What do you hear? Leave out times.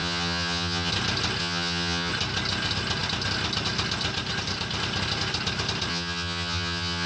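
Tula Muravey cargo scooter's single-cylinder two-stroke engine running steadily at idle on its first run after a repair.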